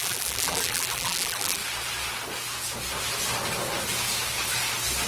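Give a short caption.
Pet grooming dryer blowing air through its hose nozzle onto an American bully puppy's coat: a steady, loud rushing hiss with a low hum underneath.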